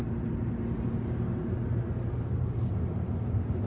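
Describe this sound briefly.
Steady road and engine noise of a moving car, heard from inside the cabin as a constant low rumble.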